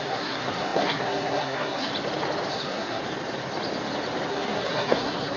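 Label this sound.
outdoor ambience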